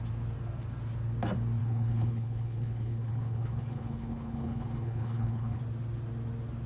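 A steady low mechanical hum, with a single sharp click about one and a half seconds in.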